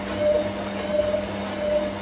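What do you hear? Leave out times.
Hotpoint Ariston Aqualtis washing machine in the final rinse of its wool programme, the motor humming steadily as it slowly turns the drum.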